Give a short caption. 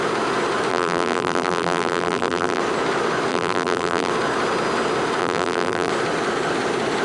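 Engine of a vintage railroad crane running steadily, with no change in speed or load.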